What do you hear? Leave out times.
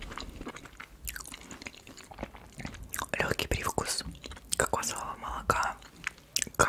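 Close-miked chewing of shrimp fried rice, with wet mouth noises and irregular bites. A metal fork digs into the rice in the pineapple shell.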